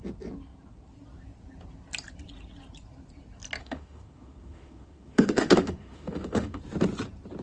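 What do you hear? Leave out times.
Bosch WFCX 2460 front-loading washing machine washing a blanket: irregular thuds and knocks as the drum turns, over a faint low hum.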